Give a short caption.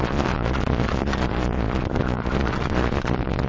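Loud, steady wind buffeting and road noise on a bicycle-mounted camera's microphone while riding on asphalt, with many small clicks and knocks throughout.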